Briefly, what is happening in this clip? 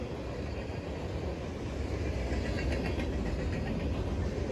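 Mixed freight train cars rolling past: a steady rumble of steel wheels on the rails that holds at one level throughout.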